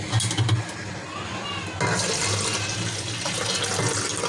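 Milk pouring in a steady stream into a steel pot of rice soaked in water, starting suddenly about two seconds in, after a few soft knocks of handling.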